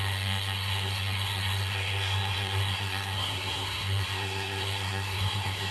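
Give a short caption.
Small internal sampling pump of a Dräger Multi-PID 2 photoionization monitor running with a steady hum.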